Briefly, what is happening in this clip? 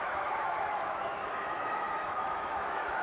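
Arena crowd at a lucha libre match shouting and cheering, many voices overlapping in a loud, steady din.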